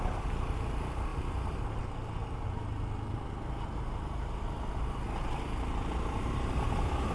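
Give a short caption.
Royal Enfield Scram 411's air-cooled single-cylinder engine running on the move.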